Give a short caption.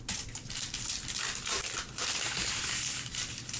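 Trading-card packaging being torn open and crinkled by hand: a dense, uneven run of crackly rustles and tearing.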